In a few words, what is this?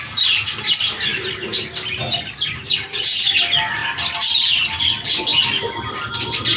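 bird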